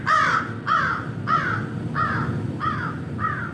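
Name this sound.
crow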